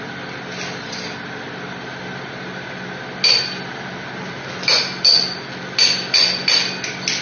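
Large engine lathe running with a low hum that pulses evenly about twice a second. Through the second half come repeated sharp metallic clinks with a short ring.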